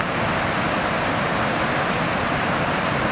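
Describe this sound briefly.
Waterfall: a steady, loud rush of white water pouring over a wide rock ledge into a churning plunge pool.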